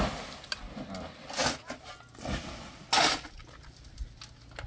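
Clatter of hard objects being handled: three short knocks or scrapes, the loudest about three seconds in, with a few faint clicks between.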